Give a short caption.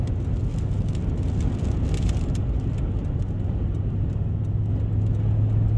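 Inside the cab of a Toyota Tundra driving down a highway: the engine hums low and steady under the rush of road and wind noise.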